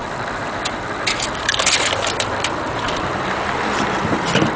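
Irregular light clicks and taps from handling a wooden wall clock case and a tape measure, bunched in the first half, with one louder knock near the end.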